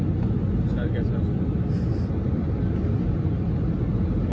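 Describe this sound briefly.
Airbus A320 cabin noise: a steady, low-heavy rush of jet engines and airflow heard from a window seat.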